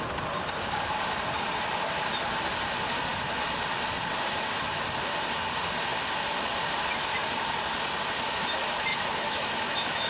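Ride-on live steam miniature locomotive running along the track: a loud, steady rush with no clear beat, growing a little louder about a second in, with a faint steady tone added.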